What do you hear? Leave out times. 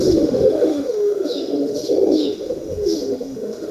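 Domestic pigeons cooing, several at once in overlapping low calls, with short high chirps from smaller birds over them.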